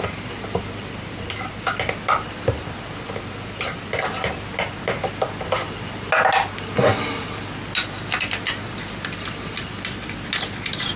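Record Power SC2 mini chuck being taken apart by hand: irregular light metal clicks and taps from the chuck key, jaws and jaw screws against the chuck and the wooden bench, the loudest about six and a half seconds in.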